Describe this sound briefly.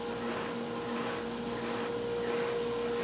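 Stationary woodshop sander running with a steady hum and a faint regular pulse, a small piece of wood held against it.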